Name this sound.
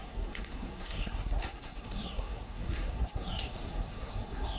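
bird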